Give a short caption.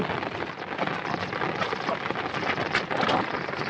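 Steady rain pattering.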